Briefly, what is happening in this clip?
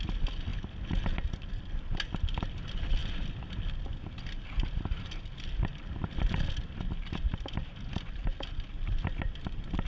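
Mountain bike ridden fast over dirt singletrack: a continuous rumble of tyres on the trail, with constant irregular rattles and knocks from the bike over bumps.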